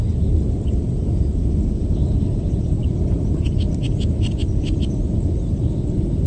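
Steady low rumble of wind buffeting the microphone by the water, with a few faint light ticks around the middle as a pole fishing rod and its line are handled.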